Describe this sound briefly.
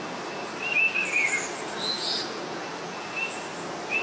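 A flock of ringneck parakeets calling: a steady run of short chirps, many in quick pairs.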